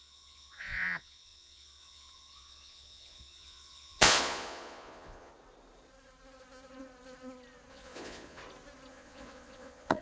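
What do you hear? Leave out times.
A man blows a leaf call held in his cupped hand.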